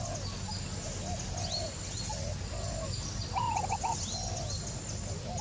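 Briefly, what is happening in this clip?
Wild birds calling.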